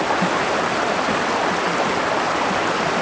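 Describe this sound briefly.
Shallow stream rushing steadily over a stony bed.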